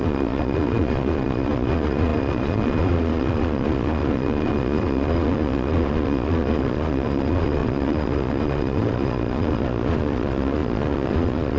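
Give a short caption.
Steady, unchanging drone of running ship's engine-room machinery, with a faint high whine held over it.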